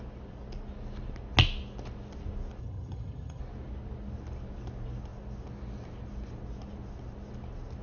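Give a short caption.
Trading cards being thumbed through by hand, the card edges making faint scattered clicks.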